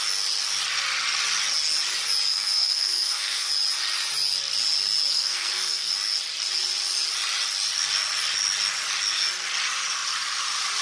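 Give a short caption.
Angle grinder with a flap disc sanding a wooden stick: a steady high motor whine over a gritty rasp of abrasive on wood.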